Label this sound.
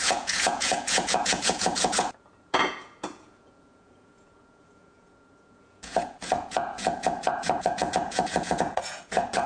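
knife chopping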